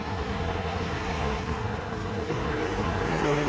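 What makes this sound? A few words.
car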